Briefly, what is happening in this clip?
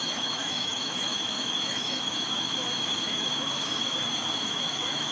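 Insects trilling: a steady high-pitched chorus, like crickets, holding unchanged throughout.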